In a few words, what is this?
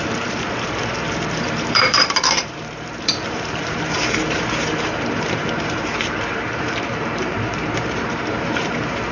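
glass bowl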